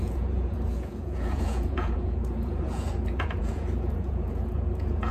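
Knife spreading frosting on a cake, with a few brief scrapes against the cake and plate, over a steady low hum.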